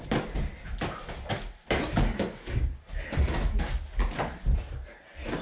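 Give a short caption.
Boxing gloves landing punches in a fast, irregular flurry of smacks, over heavy thuds of feet on the floor, in a small room.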